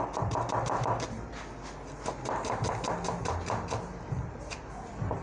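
A cleaver chopping red onion on a cutting board: two quick runs of sharp knocks, about six or seven a second, then a few slower strikes near the end.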